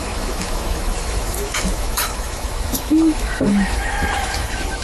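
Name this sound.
rooster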